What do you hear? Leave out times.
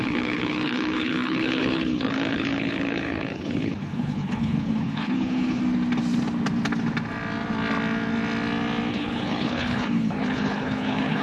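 2008 Kawasaki Ninja 250's parallel-twin engine running at speed.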